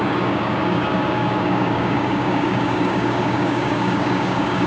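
Vintage WWII-era milling machine running at a steady speed, a continuous mechanical hum with a faint steady whine, while it warms up.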